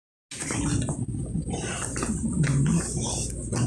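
English bulldog grunting and snorting: about five short, low grunts with a few light clicks between them, the noisy breathing typical of the breed's short muzzle.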